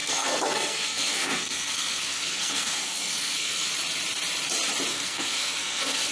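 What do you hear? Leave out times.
Veg hakka noodles stir-frying in a metal kadai while being tossed with two ladles: a steady sizzle with irregular scrapes and knocks of the ladles against the pan.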